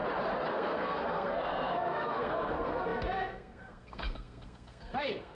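Studio audience laughing, a dense crowd sound that dies away just before three and a half seconds in; two short vocal exclamations follow near the end.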